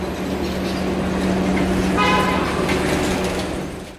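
Outdoor street ambience: a steady low traffic rumble and hum, with a brief high-pitched tone about two seconds in, fading out at the end.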